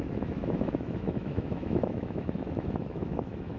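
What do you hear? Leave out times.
Diesel engine of a river passenger launch with a 380-horsepower Weichai engine, rumbling steadily as the boat runs past at speed, with wind buffeting the microphone.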